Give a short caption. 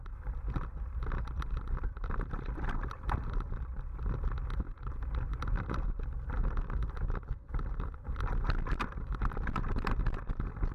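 Mountain bike ridden fast over a dirt forest trail: steady wind buffeting on the microphone and tyre rumble, with frequent rattles and knocks as the bike hits bumps.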